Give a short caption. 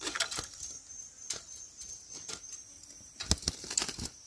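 Scattered faint clicks and rustles over a steady high insect drone.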